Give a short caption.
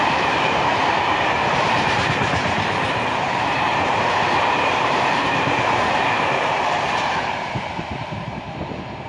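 A VR Sr1 electric locomotive hauling a long freight train of loaded timber wagons passes close by, with steel wheels rolling and clattering on the rails.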